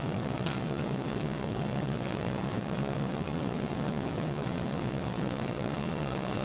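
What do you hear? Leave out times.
Bubble-type washing machine running with fish in it: a steady churning, rain-like rush of air-agitated water.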